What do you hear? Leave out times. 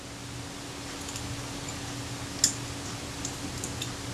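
A few light metallic clicks from tweezers and a small screwdriver handling tiny screws on a Kodak Retina IIIS shutter.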